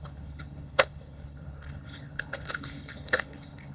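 Dry grass and weeds crackling as fingers push them into the hopper of a toy rear-loader garbage truck. There is one sharp click about half a second in, and a run of crackles and clicks near three seconds.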